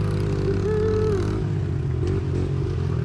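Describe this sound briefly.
Small single-cylinder four-stroke Honda mini dirt bike engine being ridden, its pitch rising and falling over and over as the throttle is opened and closed.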